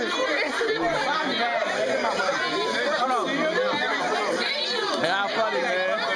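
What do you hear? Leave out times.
Several people talking and exclaiming over one another at once, a steady excited chatter of overlapping voices.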